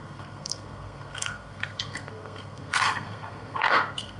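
Light plastic clicks and taps as a screwdriver undoes and opens the battery compartment of a small plastic toy train engine. The two sharpest clicks come about three and four seconds in.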